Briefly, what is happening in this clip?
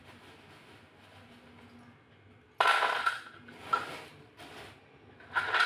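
Broken slate pencil pieces clattering and scraping against each other and the plate as hands scoop and rub them together.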